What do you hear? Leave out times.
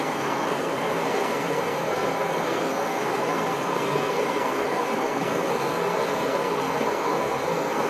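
PT-1 kerosene pressure stove (primus) burning on its original, non-silent burner bell, giving a steady, even noise that does not change. It measures about 73 dB on average.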